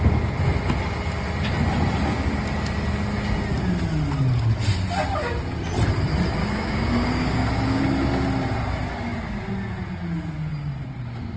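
Diesel engine of an International rear-loader garbage truck held at a steady speed, then dropping, revving up and dropping again as the truck moves off, and settling to a lower steady run near the end. A short air hiss comes about four and a half seconds in.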